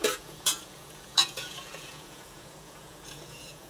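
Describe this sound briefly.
Slotted steel spatula scraping and clinking against a stainless steel pot as fried onions are lifted out of hot oil, over a faint sizzle.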